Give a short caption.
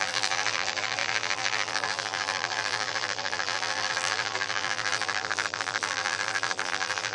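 Supercharged 3.8-litre V6 of a 1999 Pontiac Grand Prix idling steadily with a misfire, which the owner puts down to a bad ignition coil on cylinders 1 and 4.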